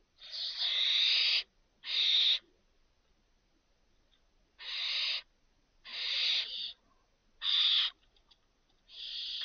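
Barn owl calling with harsh, hissing screeches: six calls, each about half a second to a second long, one to two seconds apart.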